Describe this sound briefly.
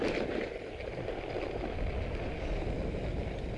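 Steady rushing wind on the microphone mixed with the scrape of Skki skis sliding over snow on a fast downhill run.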